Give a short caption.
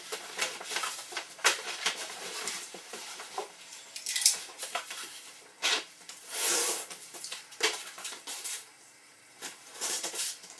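Irregular clicks, knocks and light clatter, like small objects being handled and set down.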